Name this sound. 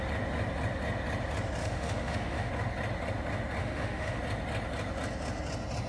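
diesel locomotive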